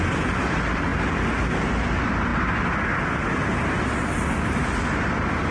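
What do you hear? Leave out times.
Steady roar of motorway traffic, the tyre and engine noise of cars passing at speed, with a deeper rumble swelling up several times as vehicles go by.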